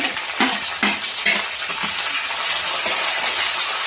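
Green chillies frying in hot oil in a black pan, a steady sizzle, with about four sharp knocks against the pan in the first second and a half and the sound of stirring after.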